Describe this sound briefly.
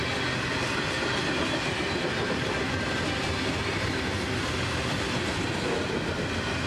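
A freight train's cars (covered hoppers, boxcars and autoracks) rolling past, steel wheels clattering over the rail joints with a thin wheel squeal.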